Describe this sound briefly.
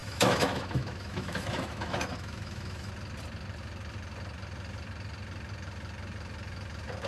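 Caterpillar 446B backhoe loader's turbo diesel engine idling steadily.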